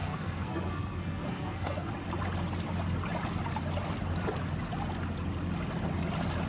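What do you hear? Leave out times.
Fast-flowing water rushing steadily down a stone-walled concrete irrigation channel.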